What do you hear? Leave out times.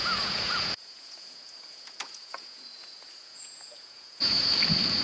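Outdoor swamp ambience: a steady high-pitched drone with birds calling now and then.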